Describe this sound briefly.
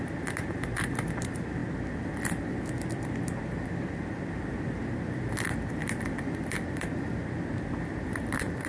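Pet mouse nibbling a crunchy puffed treat.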